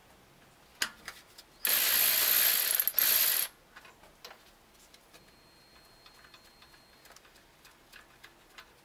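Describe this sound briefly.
A ratchet wrench clicks in fast, dense runs while undoing the bolts under a fuel pump.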